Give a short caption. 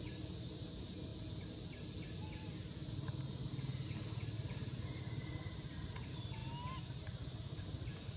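Steady high-pitched drone of an insect chorus, with a few short chirping calls scattered through it.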